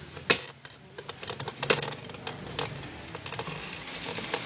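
Plastic door-trim clips clicking and snapping as the pull-handle trim piece is pried off a Ford Ranger rear door panel. An irregular run of sharp clicks, the loudest about half a second and two seconds in.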